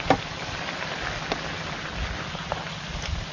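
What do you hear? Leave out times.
Fried fish and soy-vinegar sauce sizzling in a wok over a wood fire.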